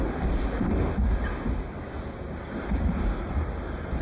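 Dull thuds of bodies and bare feet hitting the padded mat as attackers are thrown and roll out of aikido throws. The loudest cluster comes about a second in and a few lighter thumps follow near the end, over a low steady rumble.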